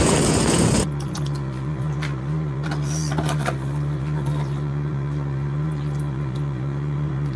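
A small hard-shell suitcase's wheels rolling over stone paving, which cuts off abruptly about a second in. Then a steady low hum runs under faint clicks and scrapes as a silicone spatula stirs simmering bolognese sauce in a nonstick pan on an induction hob.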